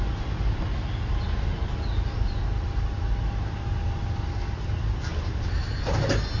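Southeastern electric multiple-unit train standing at the platform, its equipment giving a steady low rumble with a faint held tone; a click and a short louder burst of noise come near the end.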